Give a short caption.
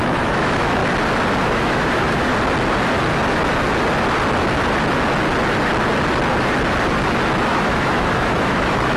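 Motorcycle ridden at highway speed: a loud, steady rush of wind over the microphone, with a low engine drone underneath.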